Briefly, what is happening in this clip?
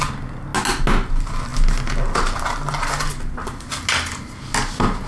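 Trading-card packaging being torn and crinkled while cards and plastic card cases are handled: short rustling tears mixed with many sharp clicks and taps, coming in irregular bursts.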